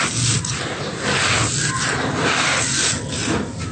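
Hands crushing and crumbling a round slab of dry, gritty grey sand-and-gravel mix, the grains crunching and pouring down in a series of short bursts.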